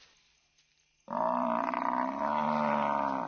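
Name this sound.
buffalo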